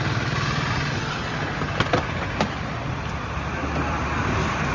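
Mahindra Thar petrol engine running as the vehicle rolls slowly, a steady engine hum with tyre and wind hiss heard at the open side window. Two short clicks come about two seconds in.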